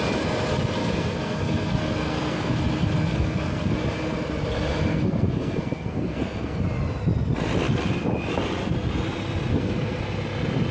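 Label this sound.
tractor engine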